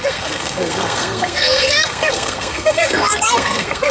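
Shallow lake water splashing as a toddler paddles and kicks with an adult moving beside him, mixed with voices and a child's high excited calls.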